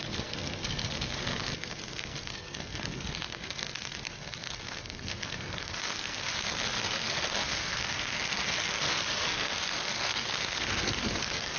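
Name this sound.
rain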